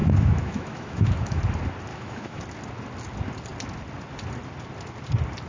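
Steady thunderstorm rain falling and pattering on pavement and nearby surfaces, with scattered drop ticks and a few louder taps, the strongest less than half a second in.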